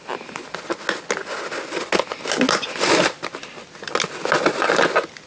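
Clear plastic blister tray of a toy package crinkling and crackling as it is handled and the figures are pulled out, in irregular bursts of crackles and clicks.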